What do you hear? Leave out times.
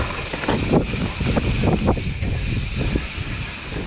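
Mountain bike descending a dirt forest trail at speed: wind buffeting the camera microphone, tyres rolling over dirt and roots, and the bike rattling over bumps, with a steady high-pitched buzz running underneath.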